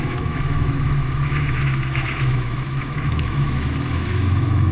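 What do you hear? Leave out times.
Off-road 4x4's engine running under load and revving up and down as it drives through deep, muddy floodwater, with water sloshing against the vehicle.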